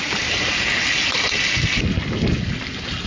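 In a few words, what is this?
grill sizzling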